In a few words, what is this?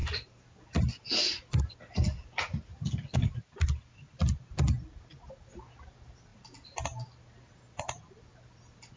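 computer keyboard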